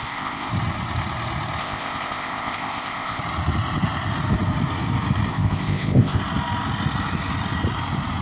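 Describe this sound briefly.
Farm tractor engine running steadily under load while it pulls a multi-row seed planter across the field.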